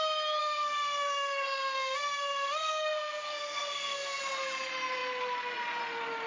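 Fire ladder truck's siren slowly winding down in pitch, pushed back up in short steps a few times early on, its tone rich in overtones. A brief hiss about three and a half seconds in.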